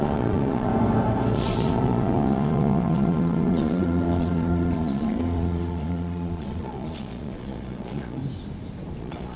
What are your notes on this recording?
Der Klang einer Messe in einer Seitenkalpelle, Schritte und Flüstern der Besucher | Sound of celebrating a mass, steps and whispers of visitors